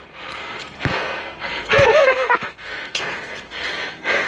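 A man panting hard from exertion, slow heavy breaths in and out, with a short voiced gasping outburst about two seconds in and a single knock about a second in.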